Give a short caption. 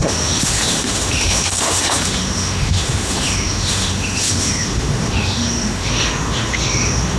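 Outdoor ambience: a steady high-pitched insect drone, with many short bird chirps over it and a low hum underneath.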